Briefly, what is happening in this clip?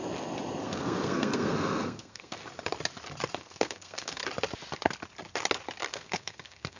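Heavy rain: drops pattering on the tarp overhead as scattered sharp taps.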